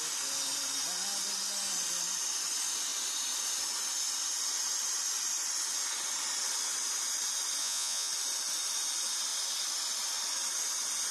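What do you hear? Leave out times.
Brazing torch flame hissing steadily as it heats the brazed copper refrigerant line on a compressor stub to unsweat the joint.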